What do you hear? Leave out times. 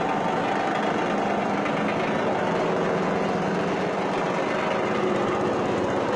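Engine-driven grass chopper running under load as grass stalks are fed in and shredded.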